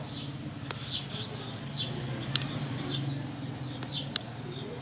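Sparrows chirping: short, high, falling chirps that repeat every half second or so, with a few sharp clicks between them.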